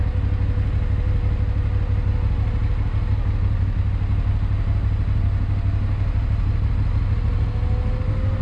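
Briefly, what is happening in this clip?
Yamaha Ténéré 700 parallel-twin engine running steadily as the motorcycle is ridden.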